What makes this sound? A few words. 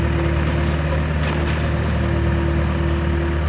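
road roller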